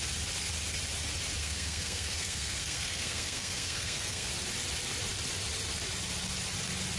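Burger patties sizzling on a Blackstone steel griddle: a steady frying hiss with a low hum underneath.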